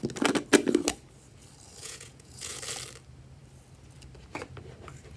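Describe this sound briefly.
Hands handling a plastic novelty bottle.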